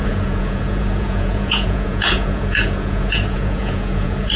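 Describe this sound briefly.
Metal spatulas scraping and tapping on a stainless steel ice-cream-roll cold plate as the frozen ice cream is spread.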